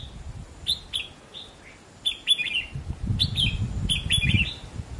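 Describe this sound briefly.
Caged red-whiskered bulbul calling over and over.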